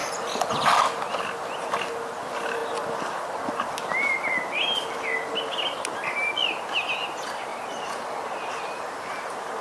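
Small birds chirping in a run of short, quick rising notes through the middle, over steady outdoor background noise, with one short louder sound about a second in.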